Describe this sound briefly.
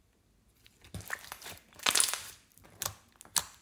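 Hands stretching and squeezing slime, giving many sharp crackling pops and tearing sounds as trapped air bubbles burst.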